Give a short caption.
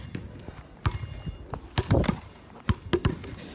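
Footsteps on pavement and knocks from a handheld camera jostled as it is carried.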